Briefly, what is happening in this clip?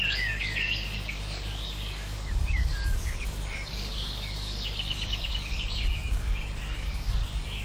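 Several songbirds singing at once in a lively mix of short chirps and whistled phrases.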